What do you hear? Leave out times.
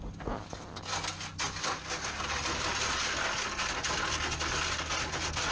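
A van driving slowly up a gravel dirt track with its engine running low, tyres crunching on the stones.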